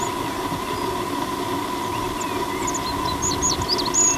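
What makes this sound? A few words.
bird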